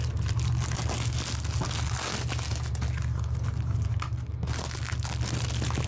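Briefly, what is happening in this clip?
Clear plastic shrink-wrap being torn and crumpled off a Blu-ray case by hand: continuous irregular crinkling with sharper tearing crackles.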